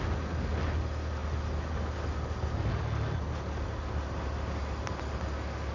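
Honda Magna 50's 49cc single-cylinder four-stroke engine running steadily as the moped rides along, mixed with wind and road noise on the microphone.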